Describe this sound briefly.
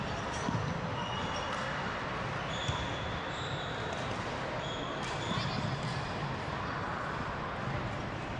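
Badminton play on a wooden indoor court: sharp racket strikes on the shuttlecock and short shoe squeaks on the floor, over the steady chatter of a crowded, echoing sports hall.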